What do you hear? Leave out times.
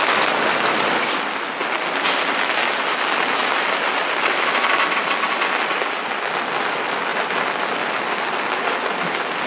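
Rain falling steadily on the fabric of a Pomoly dome hot tent, heard from inside.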